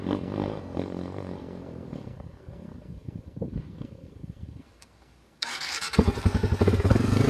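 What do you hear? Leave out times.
Honda sport quads' single-cylinder four-stroke engines revving and pulling on a rough trail, with rapid, uneven throttle pulses.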